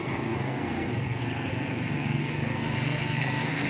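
Small motorcycle engine running steadily nearby at a constant pitch, over street traffic noise.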